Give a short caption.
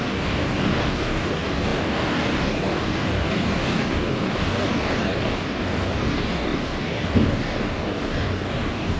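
A ferry's wake churning and rushing behind the stern, with the low rumble of the moving boat underneath and wind on the microphone.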